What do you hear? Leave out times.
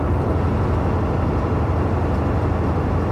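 Semi truck cruising at highway speed, heard inside the cab.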